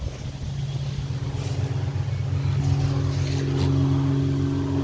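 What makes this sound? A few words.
engine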